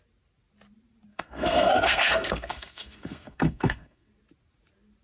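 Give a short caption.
Fiskars sliding paper trimmer's blade carriage pushed along its rail, cutting through a book page.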